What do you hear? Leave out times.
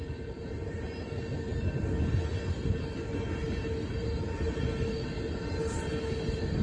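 Freight train of tank cars rolling past a grade crossing: steady rumble of steel wheels on the rails, with a steady ringing tone over it, slowly growing louder.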